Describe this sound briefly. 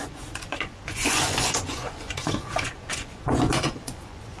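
Paper and card being handled: soft rustles and scattered light clicks.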